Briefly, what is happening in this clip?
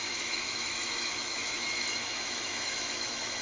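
Small brass model steam engine running on compressed air from an aquarium air pump, giving a steady airy hiss and whir with no distinct strokes.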